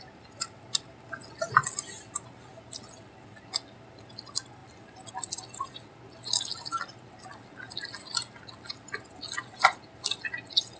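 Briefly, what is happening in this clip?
Hands squeezing and kneading freshly mixed borax-and-white-glue slime in a plastic tub. The sound is irregular, quick wet squelches and sticky clicks as the slime is worked.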